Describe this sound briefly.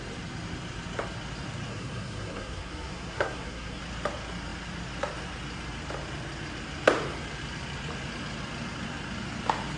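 Footsteps on a bare concrete and tile floor.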